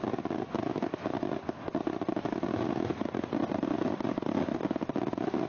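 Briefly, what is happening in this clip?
Pirotecnica Cavour daytime fireworks: a dense, unbroken barrage of bangs and crackling, the reports coming too fast to count and merging into one loud, steady din.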